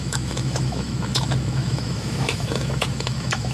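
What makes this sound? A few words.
chewing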